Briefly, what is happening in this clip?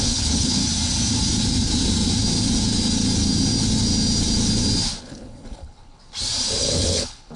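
Flexible-shaft drain-cleaning machine running steadily, its motor spinning the cable down a clogged urinal drain to clear the blockage.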